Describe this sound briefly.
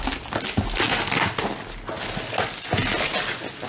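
Cardboard trading-card boxes being opened by hand and foil card packs being lifted out and stacked: irregular tearing, rustling and crinkling of foil and packaging.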